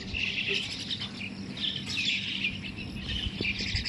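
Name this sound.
bird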